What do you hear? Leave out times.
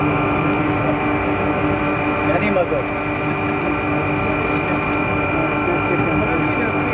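Steady mechanical hum of fans or machinery, carrying several held tones, under faint indistinct voices.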